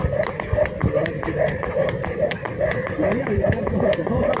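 Skipping rope ticking against the ground in a fast, even rhythm, about four to five strikes a second, over a steady high chirring of insects.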